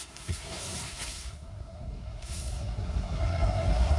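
Low rumble of a car, growing steadily louder, with a single knock about half a second in.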